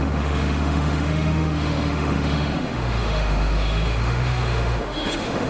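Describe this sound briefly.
Heavy diesel construction machinery running, its engine note rising and falling.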